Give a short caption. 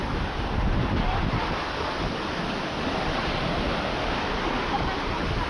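Sea surf breaking and washing onto a beach.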